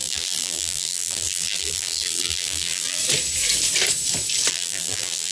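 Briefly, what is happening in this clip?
Irregular footsteps, knocks and rustling of a small group of people moving about on a paved courtyard.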